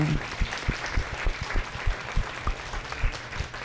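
Scattered audience applause, fairly quiet, with single claps standing out and fading a little toward the end.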